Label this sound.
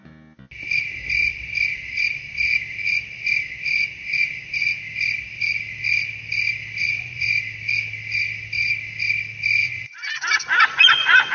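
bird flock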